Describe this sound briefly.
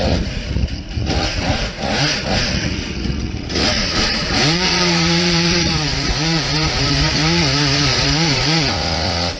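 Chainsaw cutting into a tree trunk.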